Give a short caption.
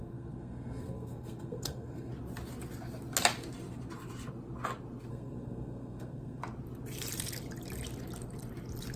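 Chicken broth pouring from a cardboard carton onto torn bread in a mixing bowl, splashing and dripping.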